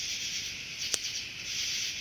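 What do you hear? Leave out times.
Insect chorus.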